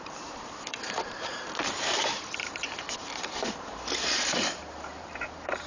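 Handling noise from an antique Bradbury hand-crank sewing machine being tipped up on its wooden base: scattered knocks and clunks of metal and wood, the sharpest about two seconds in, and a scraping rub a little past the middle.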